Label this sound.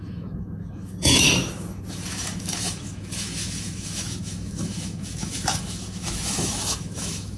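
hand mixer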